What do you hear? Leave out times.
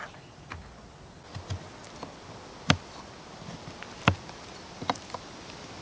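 Fixed-blade knife carving notches into a green wooden stick.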